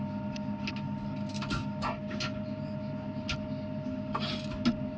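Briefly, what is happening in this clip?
Steady hum of an idling CNC vertical mill, with scattered metallic clicks and knocks as aluminium soft jaws are handled and clamped in the vises with a hand wrench.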